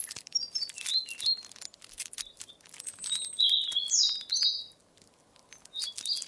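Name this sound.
bird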